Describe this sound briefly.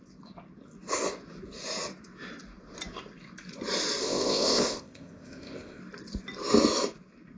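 People slurping instant ramen noodles off chopsticks: a series of short airy slurps with quiet pauses between.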